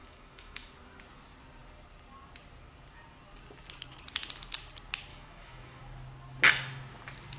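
Small clicks and taps from a steel spoon and a plastic glue bottle against a steel bowl while fabric glue is squeezed out, with one sharper click about six seconds in.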